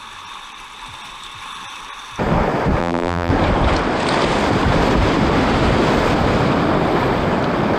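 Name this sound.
river water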